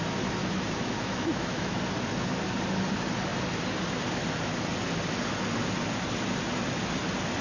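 Steady rush of running water from a pond's water feature, an even wash of noise with no breaks.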